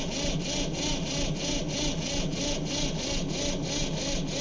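Electric starter cranking a cold diesel tractor engine that does not catch, turning over in an even rhythm of about five beats a second. The cranking stops abruptly near the end.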